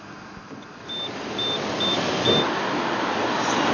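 Four short high-pitched beeps, about half a second apart, from a pay-and-display parking meter being used, over steady street and traffic noise.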